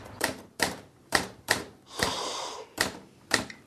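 Manual typewriter being typed on slowly, with about nine sharp key strikes at an uneven hunt-and-peck pace and a short rasp a little past the middle.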